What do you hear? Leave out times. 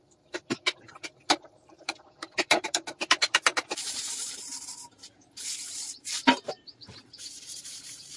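Stainless steel utensils clinking and knocking, and a steel pot being scrubbed and rinsed at a sink, with two spells of hissing noise.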